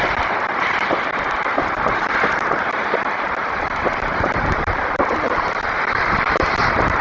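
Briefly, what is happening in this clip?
Distant fireworks.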